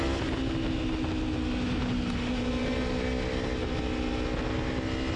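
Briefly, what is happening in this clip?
Gabro Stage 3 tuned Aprilia Tuono V4 motorcycle engine under hard riding, its pitch climbing under acceleration and dropping off again several times.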